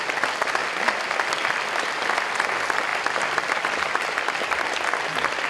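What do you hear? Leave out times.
Audience applauding.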